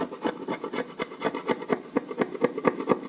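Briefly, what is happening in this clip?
Small hand-held steel scraper blade scraping dried glue squeeze-out off a wooden table leaf along a glued seam.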